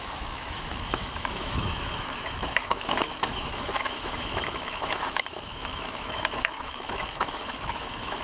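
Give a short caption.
Mountain bike rolling fast down a rocky dirt singletrack: tyres on dirt and loose stone, with frequent sharp rattles and knocks from the bike over rough ground.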